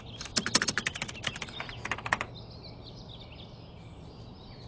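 Rapid typing clicks for about the first two and a half seconds, then faint birds chirping over a low steady hum.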